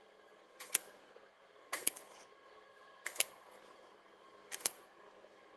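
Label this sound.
microneedle handpiece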